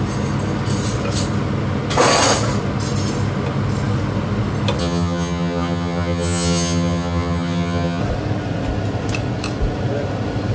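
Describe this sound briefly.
Metal kitchen tongs clink and tap against a cast-iron griddle pan a few times.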